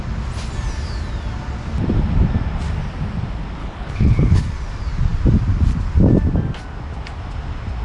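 Wind buffeting the microphone in uneven gusts, the strongest near the end, with a few faint clicks.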